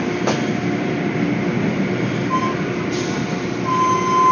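Automatic tunnel car wash running: water spraying and cloth brushes working over a vehicle make a steady rushing noise. A brief hiss comes about three seconds in, and a steady high tone sets in near the end.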